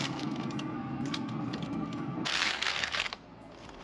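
Stiff butcher paper crinkling and rustling as the paper-wrapped smoked beef ribs are opened, in two crackly stretches in the second half. Under the first half runs a steady low hum, which cuts off abruptly about halfway through.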